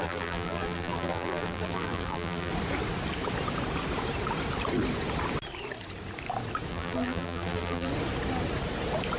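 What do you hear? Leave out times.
Outdoor ambience of water moving and trickling, with scattered small splashes and clicks and a few faint high chirps.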